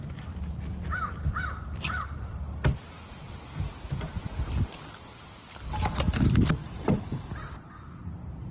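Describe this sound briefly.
Clinks and rattles from a wire grill basket as grilled shrimp are lifted out onto a plate, coming in irregular bursts.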